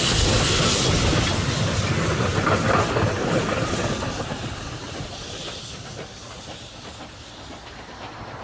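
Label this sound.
steam train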